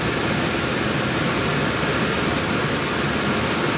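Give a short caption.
Steady rush of airflow over a glider in flight, heard from inside the cockpit.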